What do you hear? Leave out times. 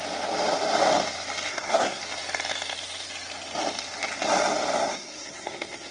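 Work on a truck wheel's torch-heated, seized lug nuts.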